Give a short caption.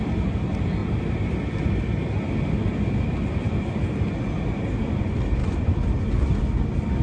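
Airbus A321 cabin noise on final approach, heard from a seat over the wing: a steady rush of engine and airflow with a steady high engine tone.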